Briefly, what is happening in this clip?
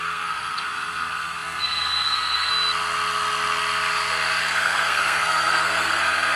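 Align T-Rex 550 electric RC helicopter flying in, its motor and rotor making a steady whine that grows louder as it nears.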